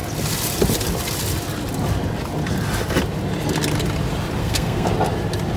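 Electric commuter train approaching and running through a railway level crossing, heard from inside a waiting car: a steady rumble that grows slightly louder, with scattered clicks.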